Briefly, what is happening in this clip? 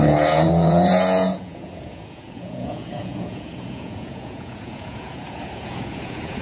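Road traffic at a busy intersection: cars, motorcycles and jeepneys passing close by. A nearby engine's drone grows loud and shifts in pitch.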